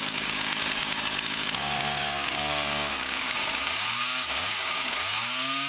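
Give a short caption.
Chainsaw cutting into the base of a poplar trunk. It runs hard and noisy through the cut for two long spells, and between them the engine drops back to a steadier running note.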